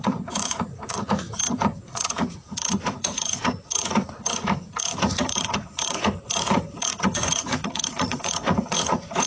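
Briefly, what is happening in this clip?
Socket ratchet wrench clicking as a track roller bolt is undone.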